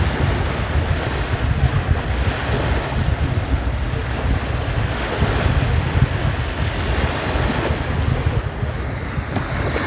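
Small waves breaking and washing up onto a sandy beach, with wind buffeting the microphone in a low, uneven rumble.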